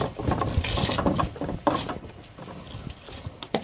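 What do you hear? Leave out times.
Soaked rice tipped from a glass bowl into a steel pot of hot water, pushed out with a wooden spoon.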